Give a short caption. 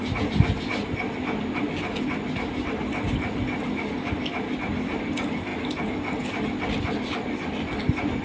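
Eating sounds: a hand mixing rice and curry on a steel plate, with soft rubbing and clicks and chewing, over a steady background hum.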